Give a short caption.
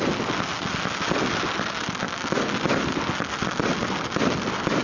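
A 1088-shot fireworks cake firing: a dense, rapid stream of launch shots and bursting shells, with a few brief lulls between sequences.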